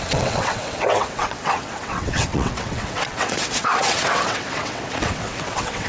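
Two giant schnauzers play-fighting in snow, making short, irregular dog vocal sounds amid the scuffle; the loudest burst comes about three and a half seconds in.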